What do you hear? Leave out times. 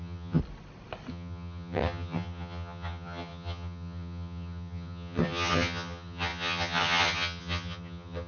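Packed souvenirs and their packaging being handled.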